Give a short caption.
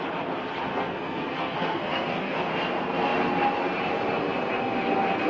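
Airbus A320-232 airliner passing low overhead on descent.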